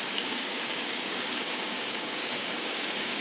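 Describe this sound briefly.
Vegetable Manchurian balls sizzling in deep-frying oil.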